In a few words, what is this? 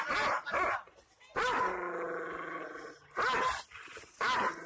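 dog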